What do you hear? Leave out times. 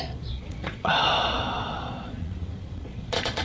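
A person sips from a mug.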